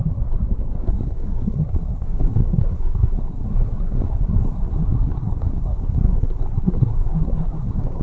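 Steady low rumble of a Cessna 185's engine at low power and its airframe during the landing rollout on the runway.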